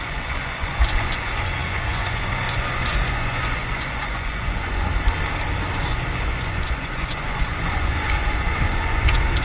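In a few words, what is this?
wind noise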